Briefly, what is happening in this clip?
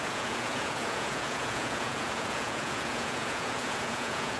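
Heavy rain falling steadily on dense foliage and a corrugated metal roof: an even, unbroken hiss.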